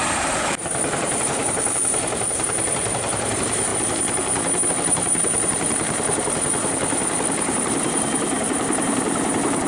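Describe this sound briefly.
Bell 212-type helicopter's turbines and two-bladed rotor running steadily, a high turbine whine over the rotor noise.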